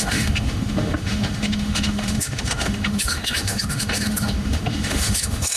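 Close-miked chewing of sticky dried tamarind pulp, with many irregular wet mouth clicks and smacks. A steady low hum runs underneath.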